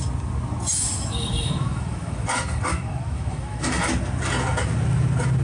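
A few sharp metal clicks from a slim wood-clad Zippo lighter's hinged lid being snapped open and shut, the loudest a close pair about two seconds in. A steady low hum runs underneath.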